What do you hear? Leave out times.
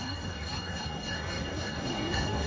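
Amtrak Acela Express trainset passing close by, its bell ringing fast with several steady ringing tones, over the rumble of the train, which grows louder as it goes by.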